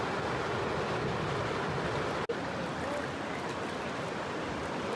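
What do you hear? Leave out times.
River rapids rushing.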